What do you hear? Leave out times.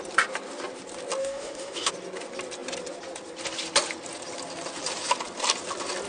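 Scattered splashes and sharp knocks from wading and handling a plastic bucket in the shallow water of a drained cement fish tank.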